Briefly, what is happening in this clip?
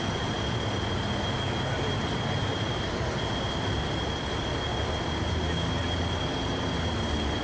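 Heavy wrecker's diesel engine running under load while its winch lines pull an overturned garbage truck upright, with a steady high-pitched whine over the engine.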